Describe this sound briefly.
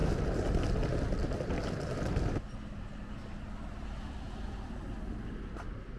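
Road traffic on a town street: a loud, steady rush of passing cars.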